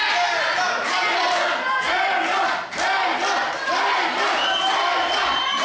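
Fight crowd yelling and shouting encouragement, many voices overlapping without a break, with sharp slaps mixed in.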